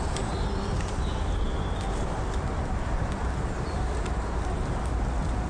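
Wood campfire crackling, with scattered sharp pops and two louder ones near the end, over a steady low rumble.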